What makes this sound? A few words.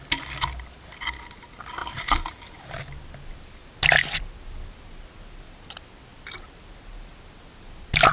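underwater camera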